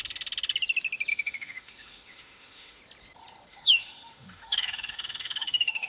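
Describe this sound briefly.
Woodland kingfisher calling.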